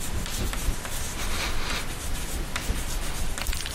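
Chalk scratching faintly on a blackboard as a word is written out, in short strokes about a second apart.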